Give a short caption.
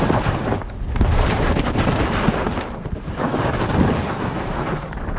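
Skis carving turns down firm, wind-packed snow.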